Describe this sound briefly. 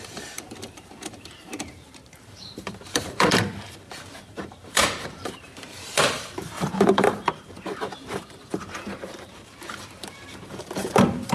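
Irregular knocks, clicks and rattles as hands and a wrench work loose plastic air intake ducting and the air filter housing in a car's engine bay.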